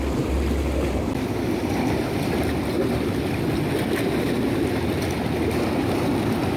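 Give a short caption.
Sea waves washing steadily against jetty rocks.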